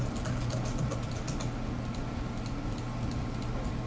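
Computer mouse clicking rapidly and irregularly, several clicks a second, as cells of an LED-matrix grid are toggled in an editor program, over a steady low hum.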